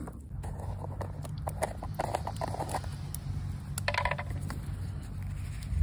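Handling noises from a tin of seasoning paste: scattered clicks and knocks, then a sharp cluster of clicks about three and a half seconds in as the lid is worked off, over a steady low rumble.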